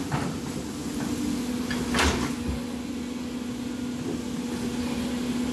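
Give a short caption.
CAT 320D L excavator's diesel engine running steadily while its bucket pushes through mud and a tangle of branches, with a handful of sharp cracks and crunches of wood snapping and breaking.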